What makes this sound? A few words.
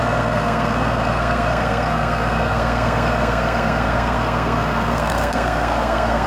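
engine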